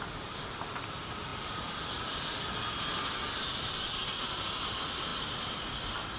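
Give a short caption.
Small radio-controlled model aircraft flying overhead.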